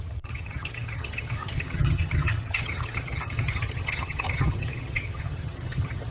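Cats crunching dry kibble, a run of small crackling crunches, with a couple of dull thumps about one and a half seconds in.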